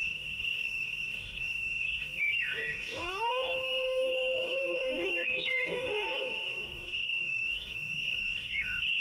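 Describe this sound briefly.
Wild outdoor ambience.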